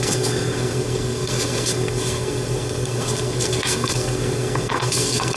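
Paper being handled and folded for origami: faint rustling, with two short sharp crinkles about four and five seconds in, over a steady low hum.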